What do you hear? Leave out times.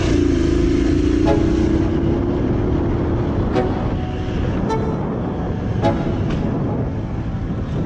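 Motorcycle engine running with a steady low rumble.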